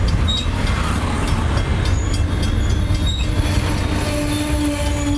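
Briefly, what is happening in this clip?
Amtrak Superliner double-deck passenger cars rolling past close by, with a heavy rumble and rapid clicking of the wheels over the rails.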